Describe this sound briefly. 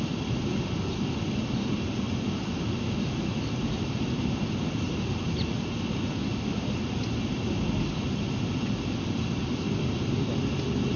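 Steady low rumble inside the cabin of an Airbus A380 as it taxis, with a thin, steady high whine over it.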